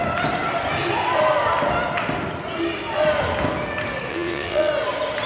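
Basketball bouncing on a hardwood gym floor as players dribble, with voices calling out in the hall.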